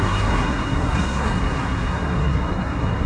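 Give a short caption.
Street traffic.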